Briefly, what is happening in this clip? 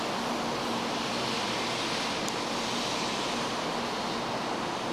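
Taiwan High Speed Rail 700T train pulling into the platform: a steady rushing noise of the cars rolling past, with a faint low hum underneath.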